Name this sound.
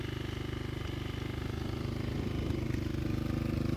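ATV engine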